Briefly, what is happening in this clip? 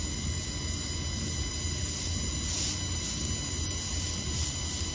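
1500 W handheld fiber laser welder running a continuous weld on 6 mm stainless steel: a steady high-pitched whine over a low hum and hiss, with a few brief crackles.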